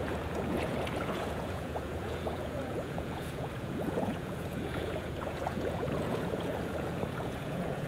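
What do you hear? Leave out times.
Swimming-pool water sloshing and bubbling as scuba divers sink below the surface, with their exhaled regulator bubbles breaking at the surface, over a steady low hum.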